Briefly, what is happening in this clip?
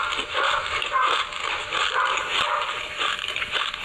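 Close-miked crunchy chewing of a mouthful of black sesame seeds.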